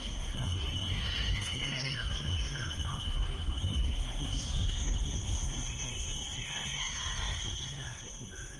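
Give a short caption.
Tropical park morning ambience: birds calling.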